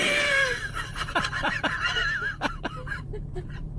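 A man and a woman laughing inside a car: a loud laugh falling in pitch at first, trailing off into scattered chuckles, over a low steady cabin hum.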